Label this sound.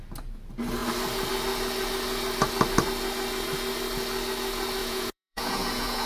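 stand mixer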